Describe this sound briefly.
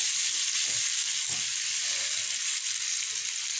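Wild mangoes fried with onion, garlic and curry leaves sizzling in oil in a pan, just after a little water has been poured in and while it comes to the boil; a steady hiss that eases slightly.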